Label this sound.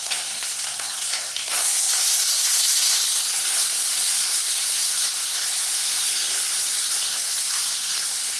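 frying food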